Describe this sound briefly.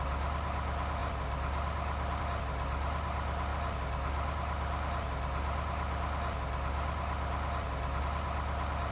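Truck engine idling sound.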